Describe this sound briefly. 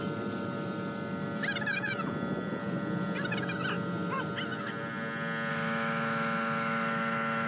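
Compressed-air paint spray gun hissing over the steady hum of an air compressor.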